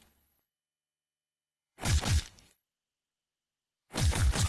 Sound effects > Objects / House appliances
TMNT 2012 inspired punch with bones cracking 05302025 FINAL
custom tmnt 2012 inspired punching sounds with bone breaking sound.
karate, impact, battle, crack, combat, brawler, bones, break, bradmyers, hit, decking, TMNT, body, fighter, jeffshiffman, punch, flesh, kick, kicking, martialarts, fight, fist, boxing, attack, brawl, crunch, punching, fighting, kung-fu